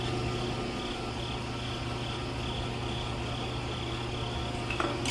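Small electric motor of a miniature model cement mixer running with a steady buzzing hum, switched off with a click of its rocker switch near the end.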